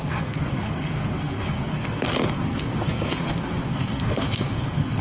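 A tortoise biting into a raw green bell pepper held out by hand: several short crisp crunches, the loudest about two seconds in and again near the end.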